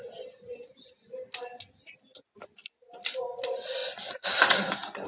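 Scattered light clicks and taps, sparse and uneven, with a little faint voice or breath near the start and toward the end.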